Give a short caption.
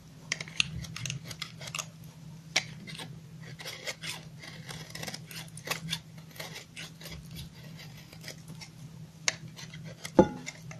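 A bar of 72% laundry soap, dried for nine months until hard and brittle, being shaved with a snap-off utility knife blade: a run of short, crisp scraping crunches as the curls come off.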